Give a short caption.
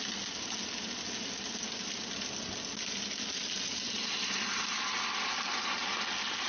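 Cheese-filled hamburger patties sizzling in oil in a nonstick frying pan, with small crackles and the odd touch of a spatula.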